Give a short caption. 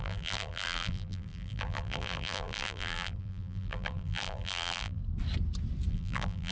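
Cordless power driver with a socket extension running in short bursts on the coil-pack bolts of a Toyota RAV4's 2.0 L four-cylinder.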